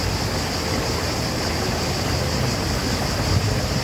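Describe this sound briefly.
Water splashing and trickling steadily down a small ornamental rock waterfall.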